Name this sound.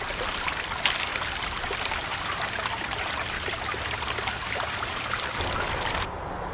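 ambient noise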